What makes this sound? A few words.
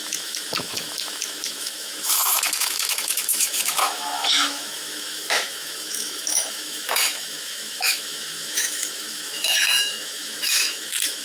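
kitchen utensils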